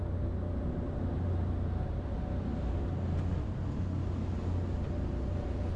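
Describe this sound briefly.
Outboard engines of a Hydra-Sports 28 boat running steadily under way, a constant low drone, with the rush of wind and water over the hull.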